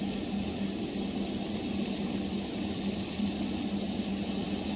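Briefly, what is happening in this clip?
Steady mechanical drone, like a motor running, with a strong low hum that does not change.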